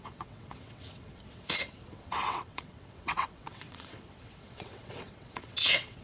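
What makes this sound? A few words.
speech sound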